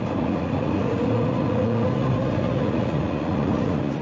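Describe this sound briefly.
Cummins ISM diesel engine and Voith D864.3E automatic transmission of a 2006 New Flyer D40LFR transit bus, heard from inside the passenger cabin while the bus is under way.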